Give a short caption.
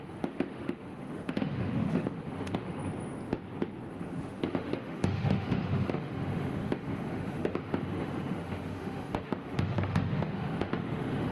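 Fireworks display going off without a break.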